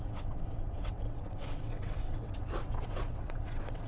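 Close-up biting and chewing of food, with short sharp clicks of a plastic fork against a plastic takeout container, over a steady low hum.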